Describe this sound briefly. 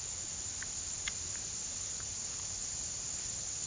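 Steady high-pitched insect chorus droning without a break, with a few faint clicks.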